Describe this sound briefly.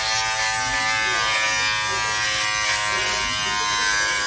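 Braun 6-in-1 electric shaver running in use for a quick clean-up, buzzing steadily with its pitch dipping and rising now and then.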